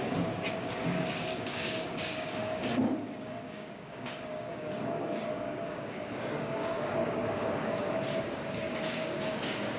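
A steady mechanical hum with one even tone over a low rumbling background, and a single thump about two and a half seconds in.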